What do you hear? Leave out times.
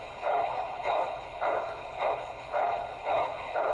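The onboard sound system of an MTH Southern Crescent Limited PS-4 4-6-2 model steam locomotive playing steam exhaust chuffs that speed up steadily.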